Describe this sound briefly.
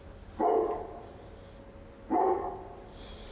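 A dog barking.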